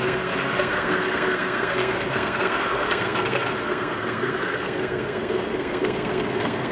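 Drill press running with a brass wire wheel scrubbing green corrosion off a brass candle-holder part: a steady motor hum under a scratchy hiss of wire on metal. The hiss drops away about five and a half seconds in as the part comes off the wheel, leaving the motor running.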